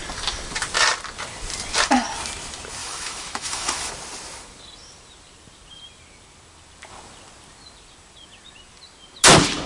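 A Mosin-Nagant 91/30 rifle fires a single very loud 7.62x54R shot about nine seconds in, with a short ringing tail. Before it come a few sharper knocks, then a quiet lull with faint bird chirps.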